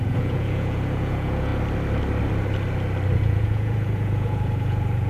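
Yamaha Xeon 125 scooter's single-cylinder engine running steadily while riding slowly along a dirt road, briefly a little louder about three seconds in.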